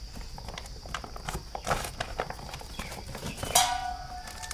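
Small fish tipped from a woven plastic sack into a stainless steel bowl: irregular light knocks and slaps against the metal. One louder knock just before four seconds in leaves the bowl ringing.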